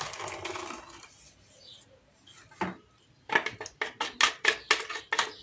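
Thick batter pouring out of a plastic blender jar into a bowl, then a spatula scraping and knocking inside the jar in a quick run of clicks, about four a second, over the last couple of seconds.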